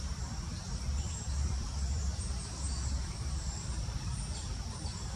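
A steady low rumble under a steady high-pitched insect drone, with a few faint bird chirps. No clear pecking strikes stand out.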